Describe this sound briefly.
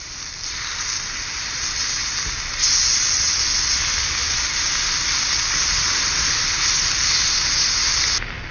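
Seasoned beef belly sizzling loudly in a small skillet over a wood fire.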